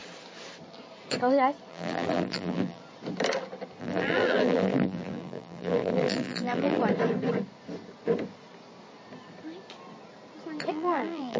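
Small glass baby-food jars being slid and shuffled around on a plastic tabletop, with scraping and several sharp knocks and clinks as they are moved and set down. Girls' voices and brief laughter come in between.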